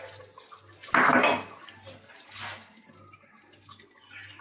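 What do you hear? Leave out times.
A pot of artichoke and broad bean stew simmering.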